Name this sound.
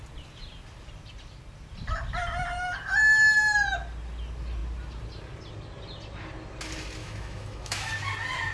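rooster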